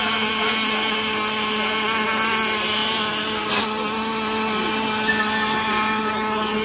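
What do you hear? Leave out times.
Automatic pulley circular-seam welding machine arc-welding a pulley's inner seam with a wire-fed torch: a steady hum with a few sharp crackles.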